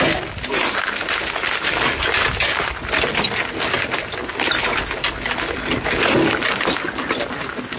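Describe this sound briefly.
A donkey-drawn wagon rolling along a gravel road, with a scatter of small clicks and rattles from the wagon, its load and the hooves.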